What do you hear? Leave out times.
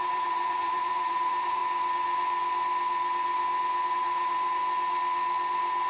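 Manual milling machine taking a cut with a face-milling cutter across the top of a metal workpiece: a steady high whine of the spindle and cutter that holds one pitch, over a hiss.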